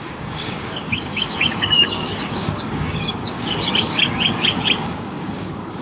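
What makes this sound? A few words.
bird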